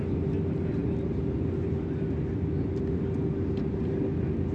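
Steady drone inside a jet airliner's cabin during the descent to land: engine and airflow noise coming through the fuselage, with a steady hum in it.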